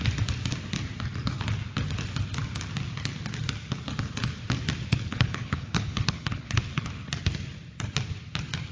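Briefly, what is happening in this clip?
A basketball being dribbled hard on a hardwood gym floor: a steady, rapid run of bounces that goes on without a break.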